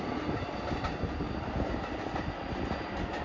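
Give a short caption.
R211A subway train pulling out.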